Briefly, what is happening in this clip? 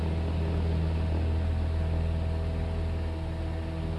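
Cessna 172 piston engine and propeller droning steadily inside the cabin.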